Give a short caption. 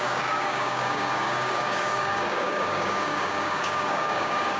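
Weeke Venture 108M five-axis CNC machining centre running.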